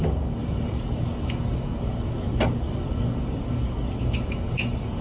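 Scattered light clicks and clinks of hand tools being handled, with one sharper click about four and a half seconds in, over a steady low hum.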